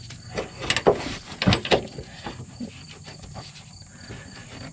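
Hand tool clicking and knocking against metal as the bolt on a rubber suspension helper spring is snugged down, a cluster of louder knocks between about one and two seconds in. Crickets chirp steadily in the background.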